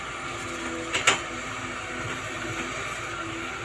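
Tracked hydraulic excavator's diesel engine running steadily as it digs and swings its bucket, with one sharp knock a little over a second in.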